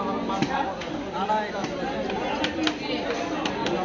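A heavy knife chopping through a queen fish head on a wooden chopping block: several sharp knocks, irregularly spaced and mostly in the second half. Steady chatter of voices runs underneath.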